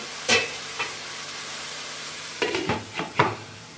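Thick chicken, potato and pea curry sizzling steadily in a wok. A few sharp knocks and clinks against the pan punctuate it: a ringing one about half a second in, and a cluster of them near three seconds.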